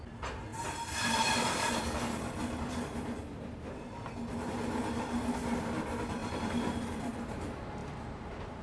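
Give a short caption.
A passenger train's coach rolling slowly out of a station, heard from the open door.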